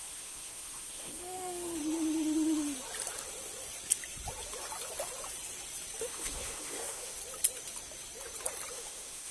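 Shallow stream water trickling, with small splashes as feet wade through it. About a second in, a held tone lasts just under two seconds.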